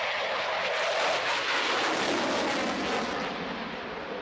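Jet noise from a Dassault Rafale's twin Snecma M88 turbofans flying a display pass in afterburner: a loud, steady rush that eases slightly near the end.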